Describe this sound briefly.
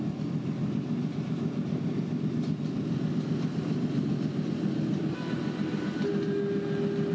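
Miniature ride-on locomotive running along a garden railway track with a steady engine rumble.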